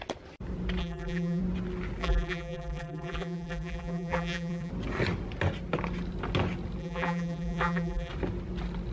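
Footsteps in flip-flops on cobblestones: irregular slaps and knocks, with a sharp click near the start, over a steady low hum.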